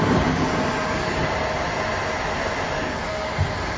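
Electric heat gun blowing steadily, with a thin steady whine over its airflow, as it heats the edges of a cracked plastic blow mold to soften them for bonding.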